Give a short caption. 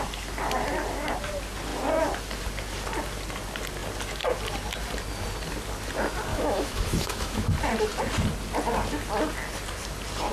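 Eleven-day-old flat-coated retriever puppies squeaking in short, high calls while they nurse, the squeaks coming in scattered clusters throughout.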